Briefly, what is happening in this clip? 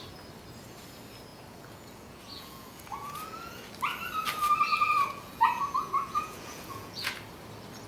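Dobermann puppy barking.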